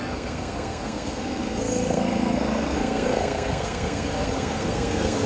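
A motor vehicle engine running in a steady low rumble that swells about one and a half seconds in, then settles.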